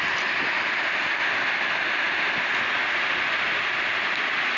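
Surf breaking on a sandy beach, heard as a steady wash of noise.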